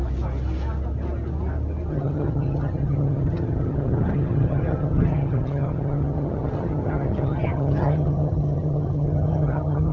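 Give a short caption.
Inside a moving bus: a steady low engine and road rumble in the cabin, with faint voices in the background.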